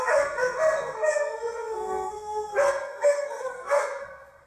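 Husky howling in two long, wavering howls, the second starting a little under three seconds in and fading out near the end.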